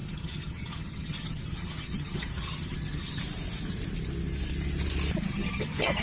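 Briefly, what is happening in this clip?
Outdoor field ambience: a steady hiss over a low wind rumble.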